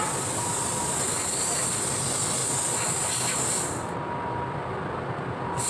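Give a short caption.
Air plasma cutter cutting steel plate: a loud, steady hiss of the plasma arc.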